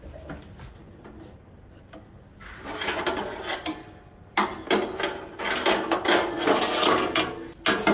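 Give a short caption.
Handling clatter of kitchen storage and a small toaster oven: a run of plastic and metal clicks and rattles as a drawer is slid and the oven's glass door and tray are worked.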